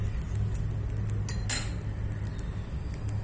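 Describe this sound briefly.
A steel spoon clinking and scraping against an iron tawa while oil is spread on a paratha. There are a few sharp metal clinks.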